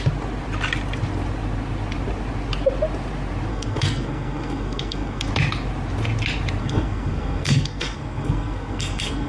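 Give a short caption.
Crinkling and crackling of the plastic wrap and tape being peeled off an L.O.L. Surprise ball.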